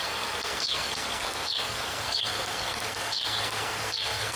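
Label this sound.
bird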